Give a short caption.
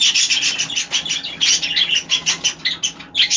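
A flock of budgerigars and other small cage birds chattering and chirping without a break, with wings flapping as birds fly about the aviary.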